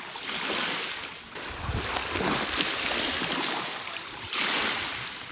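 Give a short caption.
Wind gusting across the microphone over gentle shallow water washing on tidal mudflats. The rush swells and fades in waves.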